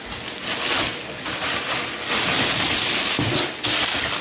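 Plastic carrier bag rustling and crinkling as hands rummage through goods packed in a cardboard box. It is loudest about two and a half to three and a half seconds in, with a light knock near the end.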